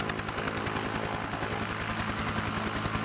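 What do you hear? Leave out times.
Bell UH-1 Iroquois (Huey) helicopter running at flight rotor speed.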